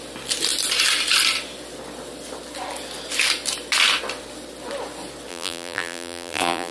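Kinder Surprise chocolate egg being opened by hand: short bouts of rustling foil and cracking chocolate shell, then two sharp knocks near the end, the second the loudest, as the plastic capsule and the chocolate pieces are put down.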